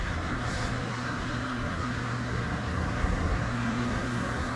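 Lionel 225E pre-war O-gauge steam locomotive running on track, a steady mechanical hum with a low rumble of motor and wheels.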